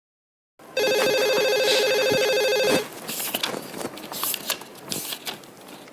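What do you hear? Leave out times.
Landline desk telephone ringing.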